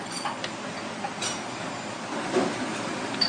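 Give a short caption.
Steady kitchen background noise, an even hiss and rumble, with a few light metallic clinks.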